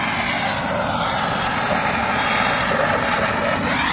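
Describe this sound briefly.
Handheld gas blowtorch burning with a steady hiss as its flame is played over skewered meat on a grill to sear it.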